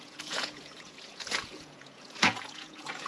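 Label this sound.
water lapping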